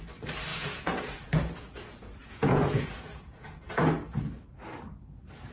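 Sheet of 3/4-inch plywood lowered onto a 2x4 workbench frame and shifted into place: a brief scraping slide, then a few wood-on-wood knocks, the loudest about two and a half seconds in and another about a second later.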